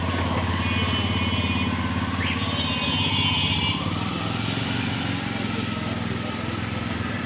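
Busy street traffic: a steady engine hum with cycle rickshaws passing. A short, high-pitched ringing comes about half a second in and again around two and a half seconds in.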